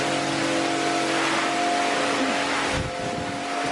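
Metal shopping trolley rolling over brick paving, its wheels and wire basket rattling in a loud, steady clatter, with a few bumps about three seconds in.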